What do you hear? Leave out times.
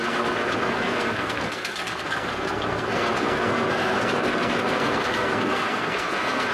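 MTZ-82 tractor's four-cylinder diesel engine running steadily while driving along a rough track, heard from inside the cab, with knocks and rattles from the cab.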